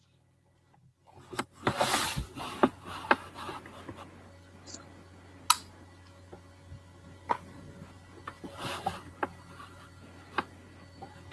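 Rustling handling noise and about a dozen single sharp clicks of a computer mouse being worked, the mouse giving trouble; they start about a second in, with the rustling loudest over the next few seconds.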